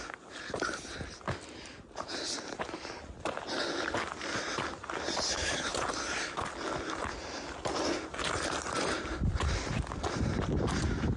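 Footsteps crunching on loose rock and gravel of a steep scree trail, in an uneven walking rhythm. A low rumble comes in over the last few seconds.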